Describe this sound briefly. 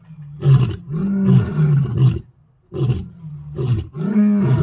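Lions roaring in a long territorial bout.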